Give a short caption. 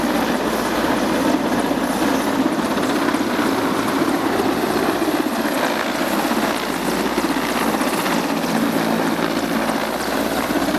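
A Mil Mi-8/Mi-17-type military transport helicopter flying low overhead, its main rotor and turbine engines making a steady, loud noise.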